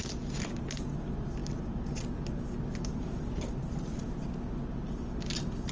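Short crinkles and clicks of baseball card packs and cards being handled by a gloved hand in the first second, then a faint steady low hum with a few light ticks, and another brief rustle near the end.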